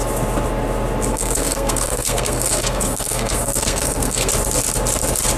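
Thin Bible pages being flipped through: a quick run of papery rustles and flicks starting about a second in, over a low steady hum.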